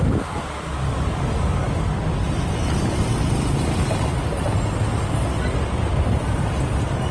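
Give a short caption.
Street traffic: a steady low rumble of idling and moving engines from a bus, trucks, cars and motorcycles.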